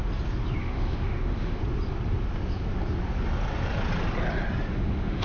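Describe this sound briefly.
Steady wind buffeting and road rumble on a GoPro action camera's microphone while riding along a paved road.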